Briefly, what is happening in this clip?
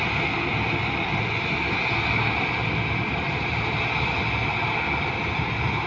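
New Holland 1545 rice combine harvester running steadily at work in the paddy.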